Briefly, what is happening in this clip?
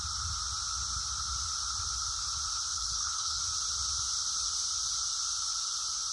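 Dense, unbroken chorus of Brood X periodical (17-year) cicadas: a steady droning whine in two pitches at once, a lower one and a stronger, much higher one.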